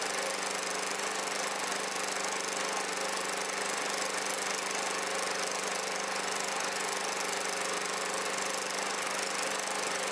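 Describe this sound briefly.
Small engine in standard trim, without HHO, running steadily under a constant electrical load of about 350 W, at a fixed set RPM.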